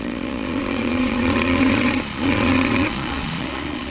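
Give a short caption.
Yamaha quad bike's engine under way on a dirt track, revving up and easing off again and again as the rider works the throttle.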